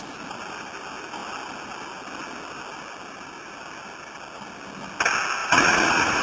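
Skateboard wheels rolling on a concrete floor, a steady rushing noise that gets louder about five seconds in as the board rides onto a ledge of stacked wooden pallets.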